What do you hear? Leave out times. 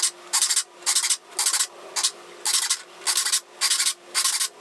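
Saw file being pushed across the teeth of a 14 TPI Henry Disston & Sons No. 7 back saw, sharpening it.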